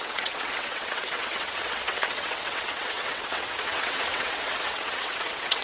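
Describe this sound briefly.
Rain hitting a car's windshield, heard from inside the moving car.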